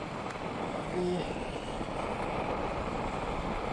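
Wind blowing across the microphone: a steady rushing noise.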